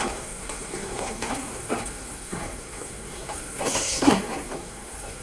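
Metal slotted skimmer clinking and scraping irregularly against an aluminium stock pot as broth is stirred, over a steady hiss from the boiling pot on the stove.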